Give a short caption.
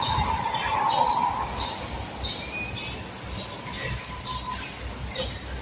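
Background ambience: scattered short bird chirps over a steady high-pitched whine, with no work sounds.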